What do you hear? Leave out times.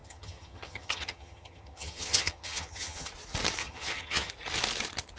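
Thin paper Bible pages being leafed through, rustling in irregular bursts.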